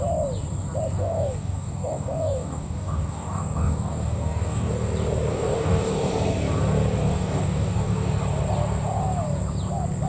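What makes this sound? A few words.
dove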